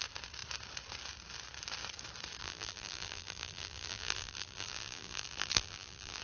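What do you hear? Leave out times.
Steady hiss and crackle of a small twig fire catching from a fire-starter nugget on ice.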